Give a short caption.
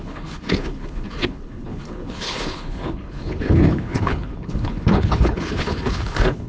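Cardboard boxes being handled and opened: scattered thumps and knocks.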